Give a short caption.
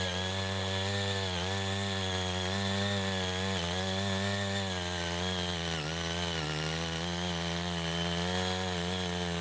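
Small engine of a CY80 walking power tiller running at working speed while ridging soil.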